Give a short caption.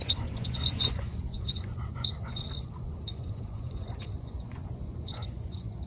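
Steady high-pitched chirring of insects.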